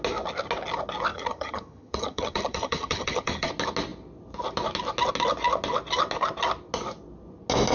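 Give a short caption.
Spoon stirring a thick gochujang and soy sauce glaze in a bowl: quick clinks and scrapes against the bowl's side in runs with short pauses.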